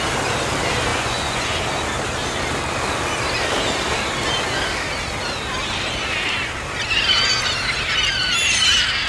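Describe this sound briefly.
Motor yacht under way: a steady low engine hum under a continuous rush of water.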